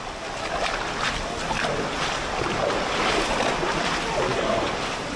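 Steady rushing water of the stream and waterfall in the rock canyon at Tukad Cepung, with two sharp knocks about a half and one and a half seconds in.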